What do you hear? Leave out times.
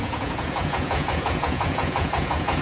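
Passenger boat's inboard engine idling with a steady, even chugging.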